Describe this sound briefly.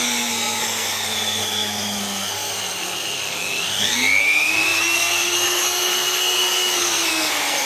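A brushless DC motor being spun as a generator by a power tool, giving a steady high whine.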